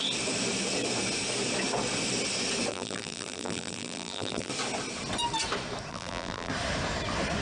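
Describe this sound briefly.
Narrow-gauge steam locomotive Dolgoch heard from its footplate.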